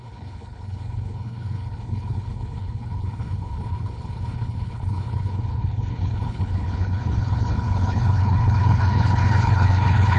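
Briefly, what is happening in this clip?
A BNSF diesel freight locomotive approaches and passes.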